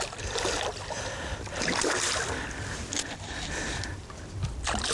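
Hooked young dourado thrashing and splashing at the surface beside a small aluminium boat, with a few sharp knocks, the loudest about three seconds in.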